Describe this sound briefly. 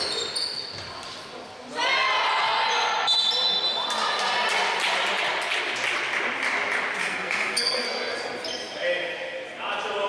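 Live basketball game sound in a sports hall: the ball bouncing on the wooden court and sneakers squeaking, with shouting voices of players and spectators echoing in the hall.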